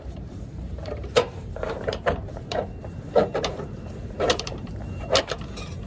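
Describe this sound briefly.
TIR customs cable being pulled by gloved hands through the metal eyelets of a truck trailer's curtain-side tarpaulin.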